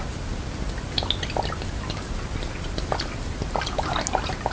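Cleaning solution being poured from a bottle into the water-filled tank of an ultrasonic cleaner: faint pouring and splashing, with scattered small ticks.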